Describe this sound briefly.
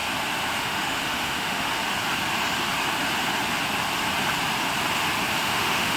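A steady, even rush of water that grows slowly louder.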